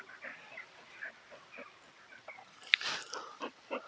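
A small terrier sniffing and snuffling faintly among the plants, with a short louder snuffle about three seconds in.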